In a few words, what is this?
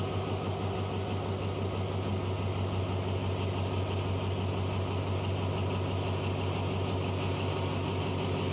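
diesel locomotive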